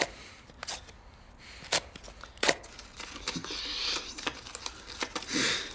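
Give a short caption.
A photograph torn up by hand: a string of separate sharp rips.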